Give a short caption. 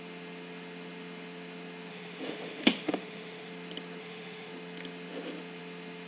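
Computer mouse clicking, a few dozen short, sharp clicks at an irregular pace as settings sliders are clicked and dragged.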